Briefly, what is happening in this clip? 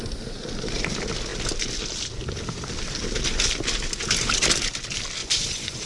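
Mountain bike descending a dirt forest trail at speed, heard from a GoPro on the rider: a low rumble of tyres on dirt with frequent rattles and knocks from the bike over rough ground, mixed with wind buffeting the camera's microphone.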